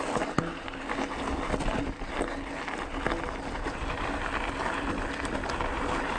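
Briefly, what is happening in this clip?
Bicycle with knobby tyres ridden over a loose gravel desert track: tyre crunch and frame rattle over stones.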